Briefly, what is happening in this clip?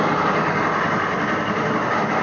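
Engine-driven crop threshing machine running steadily at a constant loud level, with no pauses.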